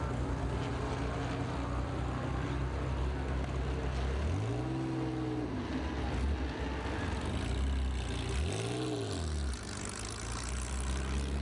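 Vintage race car engine idling with a rough, loud note, revved twice. The first blip comes about four and a half seconds in, rising, holding for about a second and falling back. A shorter blip follows about three seconds later.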